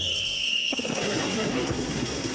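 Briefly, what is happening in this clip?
Aerial fireworks.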